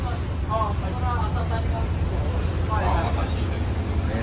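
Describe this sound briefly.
Inside the cabin of a moving front-and-rear-door route bus: the diesel engine's steady low rumble and road noise as it drives, with passengers talking quietly in the background.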